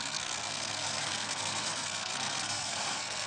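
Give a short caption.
Two Top Fuel dragsters' supercharged nitromethane V8 engines running at the starting line, a loud, steady din.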